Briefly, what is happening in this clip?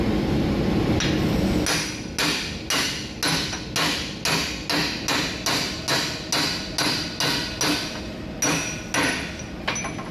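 Hand hammer striking steel parts of a forklift steering axle.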